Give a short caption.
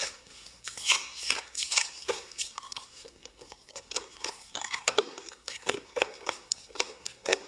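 Hard clear ice being bitten and chewed.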